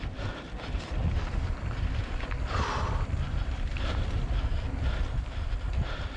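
Wind buffeting the microphone over the rumble and rattle of a mountain bike riding over a rough dirt trail, louder from about half a second in. A brief higher-pitched sound cuts in just under two and a half seconds in.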